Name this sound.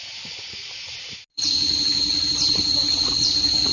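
insects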